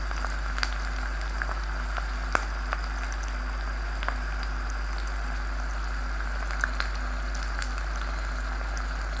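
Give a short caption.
Hot oil sizzling steadily around a red-hot iron ball dropped into a beaker of popcorn kernels, with scattered sharp crackles and pops throughout.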